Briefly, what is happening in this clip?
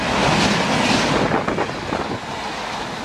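An electric locomotive's horn blows one long steady note as the express approaches at full speed.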